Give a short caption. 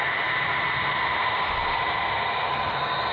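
Model freight train running past close by: a steady whir and rumble of several model diesel locomotives' motors and wheels on the track, with a faint steady whine.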